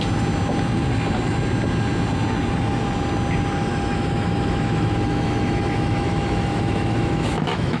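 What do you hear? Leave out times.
Steady cockpit noise of an Airbus A340 on the ground.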